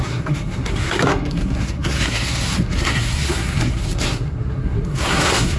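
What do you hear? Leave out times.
Brown paper towels rustling and crumpling under a gloved hand wiping the counter.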